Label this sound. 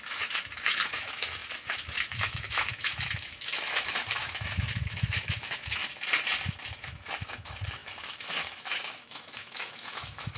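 plastic bag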